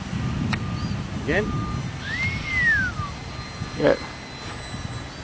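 Electric motor and propeller of a foam RC Spitfire model flying overhead, a steady distant drone that grows louder about half a second in. A short whistle-like note rises and falls near the middle.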